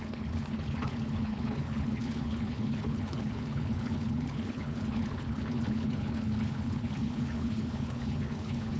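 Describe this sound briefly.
Breaded chicken cutlets deep-frying in hot oil: a dense, steady sizzle and crackle of bubbling oil over a low hum.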